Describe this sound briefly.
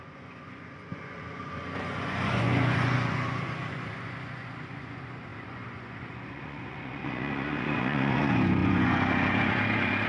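Two motor vehicles passing by one after the other, each engine rising and fading away.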